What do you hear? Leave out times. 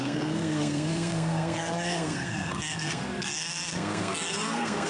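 Autocross race cars' engines revving hard on a dirt track. Several engine notes climb and drop again and again as the drivers work the throttle and change gear through the turns.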